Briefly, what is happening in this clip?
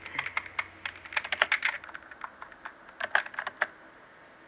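Computer keyboard keys tapped in quick runs to move through BIOS setup menus.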